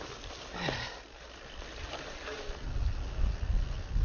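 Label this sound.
cow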